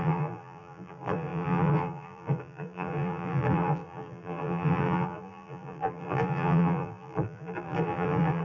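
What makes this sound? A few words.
sewer camera cable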